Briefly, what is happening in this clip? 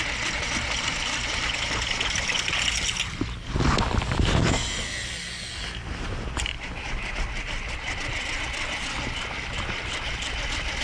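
Casting and reeling with baitcasting tackle: a buzzbait thrown and wound back in. A steady background runs throughout.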